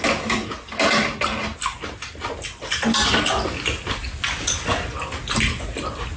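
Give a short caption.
Eating sounds: wet chewing and smacking, with irregular clicks and clinks of chopsticks and spoons against bowls, a pan and a metal tray.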